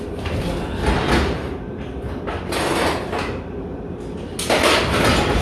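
Rummaging and handling noises, things being moved and shuffled about, with a louder burst of rustling about four and a half seconds in and a sharp clack just before the end.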